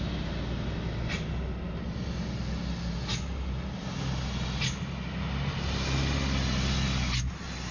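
Diesel engine of a white box truck approaching and passing close, getting louder about five and a half seconds in. Four short sharp hisses cut through the engine note.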